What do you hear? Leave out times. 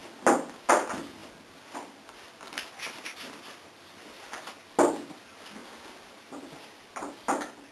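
A dog rooting and pawing in a blanket bed, giving a series of irregular short knocks and thumps with quieter rustling between them.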